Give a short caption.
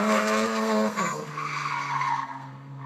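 Mazda RX-7's rotary engine revving up and down hard as the car drifts, with tyres squealing on tarmac.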